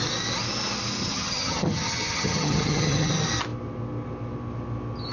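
Cordless drill running steadily as it bores a starting hole down through plywood into an aluminum boat rib, with a sharp click partway through. It stops, then runs again briefly near the end.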